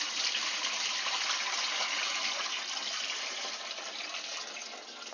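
Water poured from a bucket into the wash tub of a portable twin-tub washer, splashing steadily and fading toward the end.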